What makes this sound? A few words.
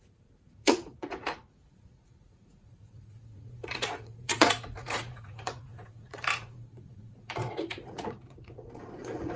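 sewing machine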